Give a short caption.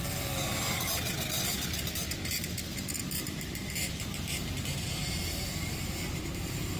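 A line of motorcycles riding past one after another, their engines running loudly without a break. The pitch rises and falls as bikes accelerate through.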